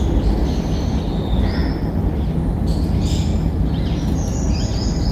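Outdoor ambience of a steady low rumble with small birds chirping intermittently, the chirps coming more often in the second half.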